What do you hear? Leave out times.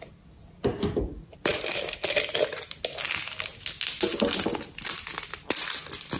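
Thin clear plastic bottle crinkling and crackling in irregular bursts as hands grip and squeeze it.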